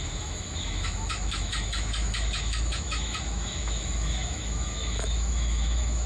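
Dusk outdoor ambience: a steady high-pitched drone of crickets over a low steady rumble. About half a second in, a quick run of about a dozen short chirps at roughly six a second lasts two seconds, and a single sharp click comes near the middle.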